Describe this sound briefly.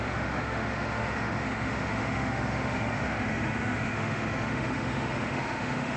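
Shantui crawler bulldozer's diesel engine running under load as it pushes a blade full of soil, growing steadily louder as the machine comes closer.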